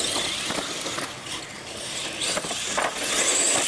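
Two radio-controlled monster trucks racing on concrete: motors whining and tyres rolling, with several sharp knocks as they run over the lane's ramps, and a rising whine near the end.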